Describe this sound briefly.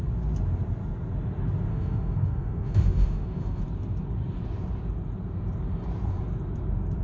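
A car driving, with a low engine and road rumble.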